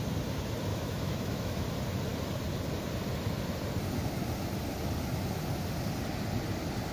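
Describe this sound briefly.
River water pouring over a low concrete weir, a steady rushing splash of falling sheets of water hitting rock and pooled water below.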